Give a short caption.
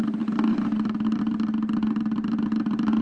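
A vehicle engine idling, a steady unbroken hum.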